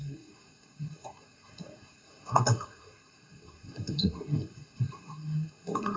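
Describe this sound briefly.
Computer keyboard being typed on: scattered key clicks and soft taps.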